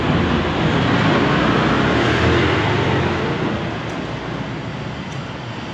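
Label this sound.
traffic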